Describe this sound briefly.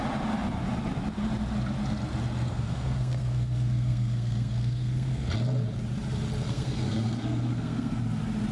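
Ford Crown Victoria's 4.6-litre V8 exhaust droning steadily.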